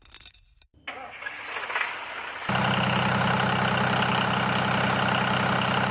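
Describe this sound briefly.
Engine sound for a model tractor.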